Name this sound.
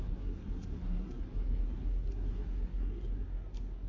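vehicle engine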